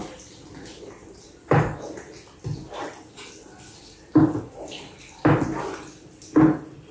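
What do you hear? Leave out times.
Cooked spaghetti being scraped out of a plastic colander into a pan with a utensil: a dense run of clattering and scraping.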